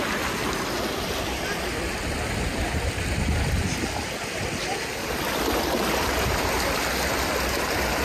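Fast-flowing water of the Ganges running steadily, a continuous rushing noise that grows louder about five and a half seconds in.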